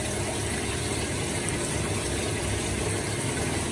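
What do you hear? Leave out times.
Steady low hum with running water, from the pump and water flow of a recirculating crab-box system.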